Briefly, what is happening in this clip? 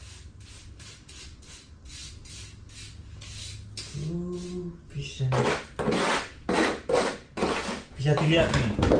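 Scraping and tapping of a small makeshift metal scraper in a plastic basin of sand-cement mortar: a run of short scrapes and clicks.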